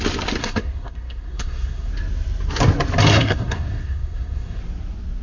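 Food packages and a plastic storage box being handled: rustling and knocking, with a louder clatter and thump about three seconds in and a few light clicks near the end.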